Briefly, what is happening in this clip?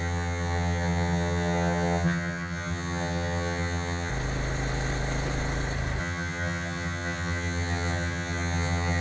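Triumph Bonneville T120's parallel-twin engine pulling hard, its pitch climbing as the bike accelerates.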